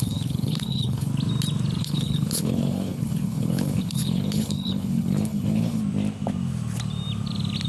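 Vehicle engine noise from a main road: a steady low hum that swells and wavers between about two and a half and six and a half seconds in as traffic passes. Over it a bird gives short, repeated chirps, and there are a few sharp clicks.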